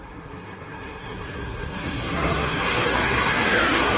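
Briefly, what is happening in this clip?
A yellow-and-blue double-deck passenger train passes through a level crossing at speed.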